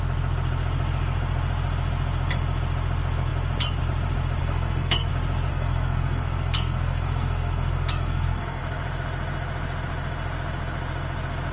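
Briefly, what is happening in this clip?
Diesel engine of a heavy machine idling steadily.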